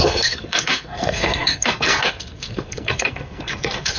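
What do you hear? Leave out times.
Close-miked table and eating sounds: spoons clinking against glass cups of corn soup and chopsticks tapping on dishes, in a dense, irregular run of small clicks and knocks, along with sipping and chewing.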